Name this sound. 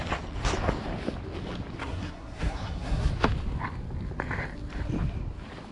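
leaf blower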